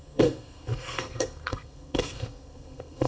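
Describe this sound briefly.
Hard plastic trading-card holders clacking on a table as cards are set up on display stands.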